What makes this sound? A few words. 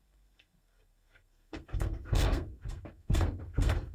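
door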